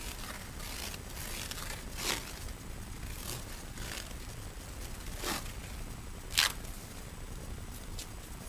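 Elastic adhesive tape peeling off its roll in several short rasping pulls as it is wrapped around a bare foot, with hands rubbing it down between pulls.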